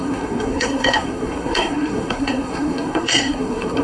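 Spoon clinking against a soup bowl during eating: a few light taps, then a louder clink with a short ring a little past three seconds.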